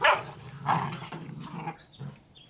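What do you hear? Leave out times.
Poodle puppies barking and yipping in short, irregular bursts.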